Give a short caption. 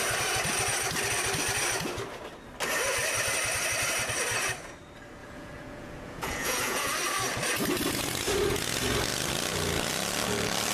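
Kawasaki V-twin lawnmower engine with open straight exhaust stubs, loud, running with the governor removed on its first runs after its clogged carburetor was cleaned.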